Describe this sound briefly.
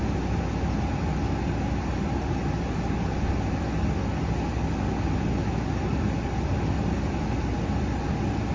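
MAN TGX 510 truck on the move: a constant drone of engine and road noise that holds steady without any change in pitch or level.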